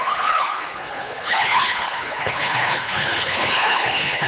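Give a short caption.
Indoor volleyball rally in a large gym: the ball being struck several times in sharp hits, athletic shoes squeaking on the hardwood court, and players and spectators calling out, all with the echo of the hall.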